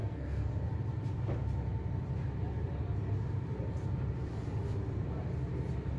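Tour boat's engine droning steadily below deck, a deep continuous rumble, with a light click about one and a half seconds in.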